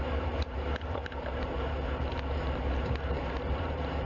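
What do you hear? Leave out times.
Road racing bicycles at speed in a bunch sprint.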